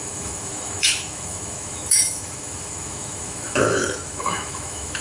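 A man burping once, briefly, with a hand over his mouth, about three seconds in. Before it come three sharp clicks of a metal spoon and chopsticks against the dishes.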